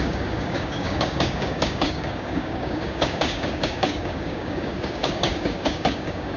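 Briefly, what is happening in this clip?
Narrow-gauge steam train running past.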